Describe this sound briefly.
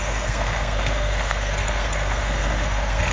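Range Rover L322 with a 3.6 TDV8 diesel crawling slowly down stepped rock ledges, its engine running low and steady while the tyres crunch and grind over rock and loose stones.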